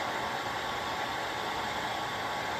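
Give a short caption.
Handheld hair dryer running steadily: an even rush of air with one steady whine over it.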